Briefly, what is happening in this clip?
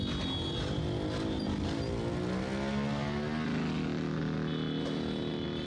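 Motorcycle engines running as bikes ride by, their pitch rising and falling.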